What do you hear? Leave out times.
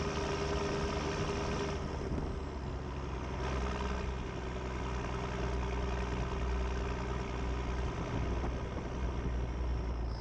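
Ford TW-25's turbocharged six-cylinder diesel engine running steadily as the tractor drives along.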